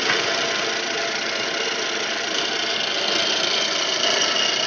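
Milling machine's end mill cutting an aluminium trigger housing: a steady machining noise, with a high steady whine that comes in about halfway and grows a little louder.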